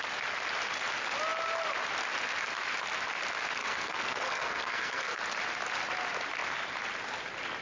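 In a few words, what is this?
applause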